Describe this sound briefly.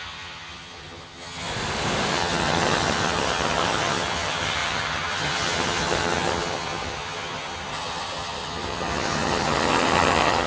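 Small waves breaking and washing up a shingle beach.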